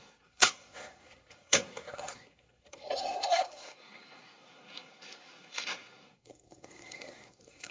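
Camp dishes and utensils clinking and knocking as they are handled on a picnic table. There are sharp knocks about a half and one and a half seconds in, then scattered quieter clatter.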